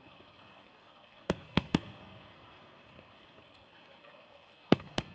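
Aerial firework shells bursting in volleys of three. Three sharp bangs come in quick succession about one and a half seconds in, and three more near the end.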